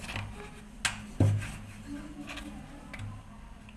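Wooden rolling pin working thin maida dough rounds on a wooden board. It is faint, with a few light knocks of the pin against the board, mostly in the first second and a half.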